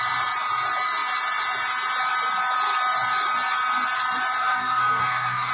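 USB-powered mini vacuum cleaner's small motor running with a steady high whine and rush of air as its brush nozzle sucks up scattered mustard seeds.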